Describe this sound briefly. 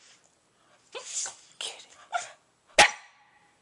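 Boston Terrier giving short barks and huffs in scattered bursts.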